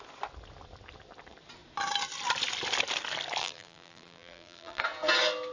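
Thick fish curry being tipped from a metal cooking pot into a metal bowl: a wet, sloshing scrape for about two seconds. Near the end comes a short metal clank that rings on briefly.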